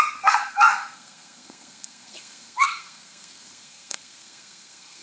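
Standard poodle puppies barking: four short yaps in quick succession in the first second, then one more about three seconds in.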